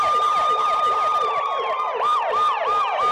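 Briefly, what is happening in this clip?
Siren sounding continuously. A wail climbs quickly, holds.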